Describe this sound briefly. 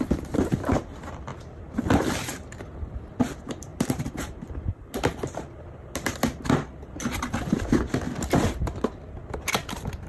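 Cardboard box and packaging being handled: irregular knocks, taps and scrapes of cardboard and plastic.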